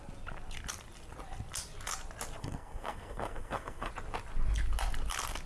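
Close-miked eating: crisp papad being broken and crunched between the teeth, with sharp crackles and chewing. A louder run of crunching comes about four and a half seconds in, set off by a low bump.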